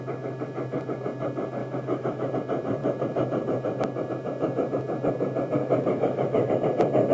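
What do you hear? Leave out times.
Steam locomotive working up a grade.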